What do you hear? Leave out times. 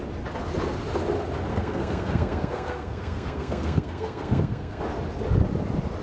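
Covered hopper cars of a Union Pacific freight train rolling past close by: a steady rumble of steel wheels on rail.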